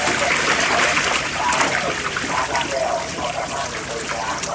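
Water spraying from the jets around the rim of an inflatable sprinkler splash pad and splashing as children move through it.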